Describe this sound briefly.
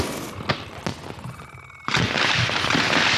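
Fireworks going off: scattered bangs and pops.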